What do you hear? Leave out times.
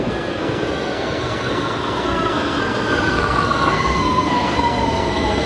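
London Underground tube trains in the station. First comes the heavy rumble of a train running along the platform.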